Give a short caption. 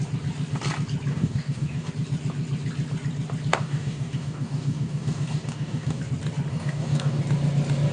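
Washing machine spin-dryer motor powered from the mains without its capacitor, humming steadily without starting: a capacitor-start motor with no capacitor stalls until its shaft is spun by hand.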